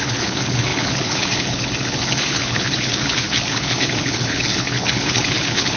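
Thick fish-head curry (gulai) simmering in a non-stick pan, a steady bubbling hiss with many small pops, while a wooden spatula stirs through it.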